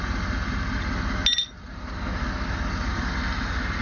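A vehicle engine idling steadily, with a single sharp metal clink about one and a half seconds in, after which the sound drops away briefly and comes back.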